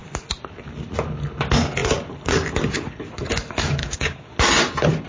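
Snap ring being pried out of a PowerGlide clutch drum with a pick: scattered small metal clicks and scrapes, with a louder scraping rush near the end as the ring comes free.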